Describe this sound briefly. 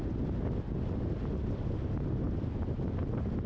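A car pulling away from a standstill and driving on at road speed.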